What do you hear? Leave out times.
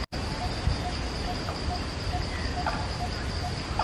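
Insects, crickets or cicadas, trilling in one steady high drone.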